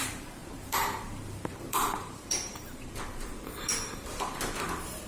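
The steel knob of a Godrej cylindrical door lock, worked with a screwdriver, gives five sharp metallic clicks with a short ring, about a second apart. The screwdriver tip is being pressed into the release hole in the knob's neck to free a knob that has jammed on its spindle.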